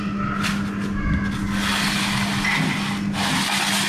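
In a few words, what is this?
plastic packaging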